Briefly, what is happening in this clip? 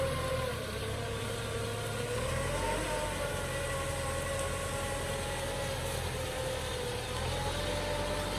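Kubota tractor's diesel engine running steadily under load as it pulls a disc plough through dry soil.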